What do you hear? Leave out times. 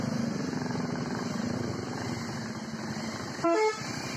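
Motorcycle engines running at low speed.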